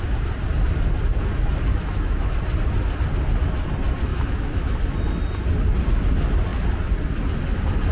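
Seoul subway ambience: a steady low rumble with a fainter hiss above it, without breaks.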